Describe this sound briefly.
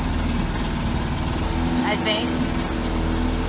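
Motorboat engine running at a steady pitch as the boat moves along the river.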